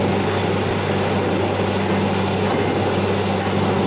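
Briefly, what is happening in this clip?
Truck-mounted water-well drilling rig running steadily with a low hum, while water gushes and splashes out of the borehole around the drill string.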